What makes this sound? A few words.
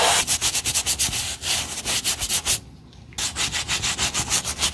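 scrubbing brush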